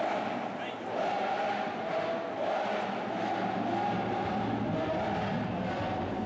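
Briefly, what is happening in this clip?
Bugatti Veyron's quad-turbo W16 engine running at low speed with a steady low hum as the car creeps along.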